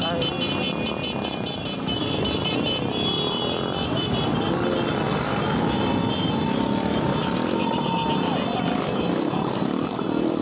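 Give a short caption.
Many small motorcycles running together at low speed in a crowded motorcade.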